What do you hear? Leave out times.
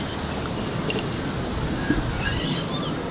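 Small birds chirping, with a few light ticks as dried flower buds are dropped into a glass teapot.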